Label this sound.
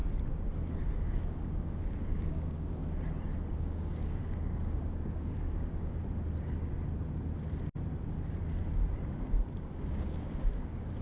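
wind noise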